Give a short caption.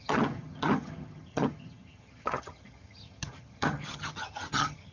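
Cleaver chopping turtle meat on a round wooden chopping block.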